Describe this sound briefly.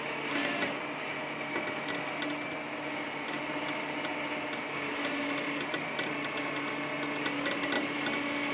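Tow truck's cable winch running under load, pulling on the winch line to the crashed pickup: a steady mechanical whine.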